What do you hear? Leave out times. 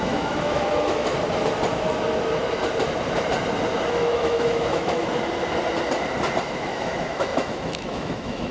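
JR West 681 series electric train pulling away from a standstill: its traction motors give a whine of several tones that rises slowly in pitch as it accelerates, over the rumble and clatter of the wheels on the rails.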